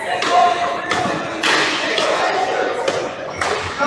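Ball hockey play on a hardwood gym floor: several sharp knocks of sticks striking the ball and the floor, echoing in the large hall.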